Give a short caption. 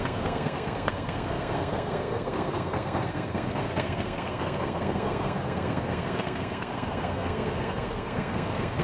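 A Canadian Pacific coal train's loaded coal cars rolling past close by: a steady rumble of steel wheels on rail, with a dense, rapid clicking of the wheels over the rail joints.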